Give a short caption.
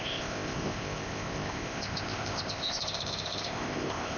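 Low steady hum of an idling vehicle engine, with birds calling over it.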